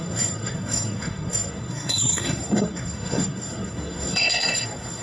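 Metal tools and bicycle parts clinking against each other: two sharp metallic clinks with a brief ringing tail, about two seconds apart, the second louder. A dull knock falls between them.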